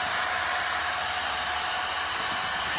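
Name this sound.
drill mixer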